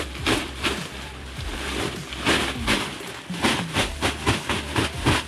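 Repeated thuds and crunches of a heavy sack pounded down onto lumps of dried cow manure on a concrete floor, crushing them. A few spaced blows come first, then a quicker run of about three a second in the second half.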